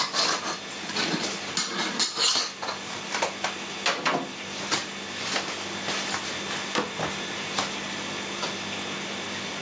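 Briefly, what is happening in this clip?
Wooden spatula stirring and scraping against a ceramic-coated frying pan in irregular spells, over a steady low sizzle of chopped garlic heating in oil.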